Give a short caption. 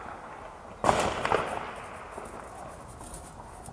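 Firecrackers going off.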